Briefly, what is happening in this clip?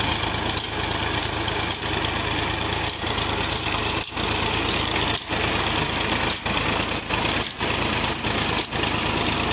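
Fiat 480 tractor's diesel engine running steadily under load, driving two tubewell pumps through a long belt and shaft, with water gushing out of a 7-inch delivery pipe into a concrete tank.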